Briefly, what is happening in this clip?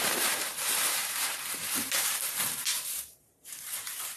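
Paper scraps and a plastic bag crinkling and rustling as the scraps are shaken out onto a table and spread about by hand, with two short breaks.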